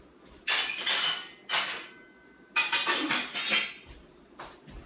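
Metal pots and pans clattering and clanking as they are rummaged through and pulled out of a cupboard, in two spells of clatter a second or so apart with a brief metallic ring between, then a few single knocks.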